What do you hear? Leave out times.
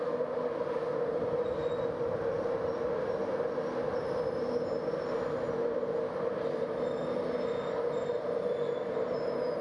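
Class 91 electric locomotive moving slowly alongside with a steady electric hum.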